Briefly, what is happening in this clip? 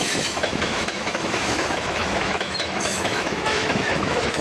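Loaded covered hopper grain cars of a freight train rolling past close by: a loud, steady rumble of steel wheels on rail, with repeated clacks as the wheels cross rail joints.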